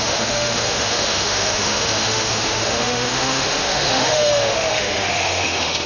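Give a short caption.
Gas-powered handheld cut-off saw cutting through concrete retaining-wall cap blocks at full speed.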